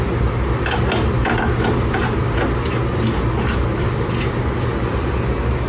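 Irregular light metallic clicks and ticks of hand-tool work on the bolts of a car's rear suspension, loosest in a cluster a second and a half to three seconds in, over a steady low hum.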